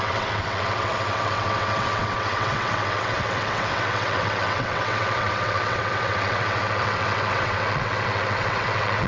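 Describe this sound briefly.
Diesel engine of a heavy wheel loader running steadily as it drives over the sand, with a whine above the engine note.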